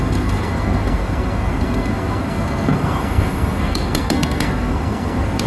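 Marker pen tapping and clicking on an interactive whiteboard as lines and labels are drawn, a quick run of light taps in the second half over a steady low room hum.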